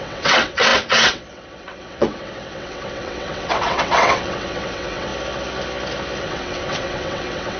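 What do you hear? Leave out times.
Rasping strokes on wood.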